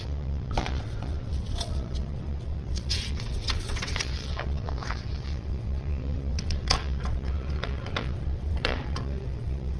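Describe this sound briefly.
Sheets of paper being handled on a desk: a drawing sheet lifted and turned over, with a string of short rustles and taps, over a steady low hum.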